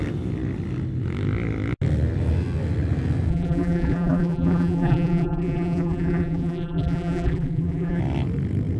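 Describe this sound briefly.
Several pit bikes' small single-cylinder four-stroke engines revving hard together in a dense, buzzing mass, their pitch rising and falling as the riders work the throttles.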